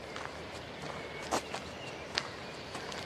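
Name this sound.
footsteps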